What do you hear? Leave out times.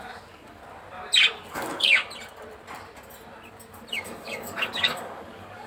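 Pet budgerigars chirping.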